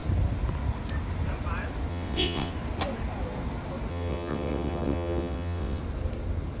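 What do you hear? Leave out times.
Night-time city street ambience: a steady low rumble of idling vehicles with faint, distant voices.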